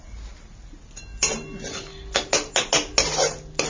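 A spatula scraping and knocking against a metal kadai while stirring frying masala paste, a run of sharp scrapes starting about one and a half seconds in.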